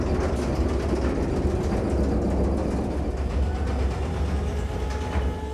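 Trumpf nibblers running continuously as they punch through the steel wall of a heating oil tank to cut it in half, a dense rapid mechanical chatter. The nibbler cuts without sparks.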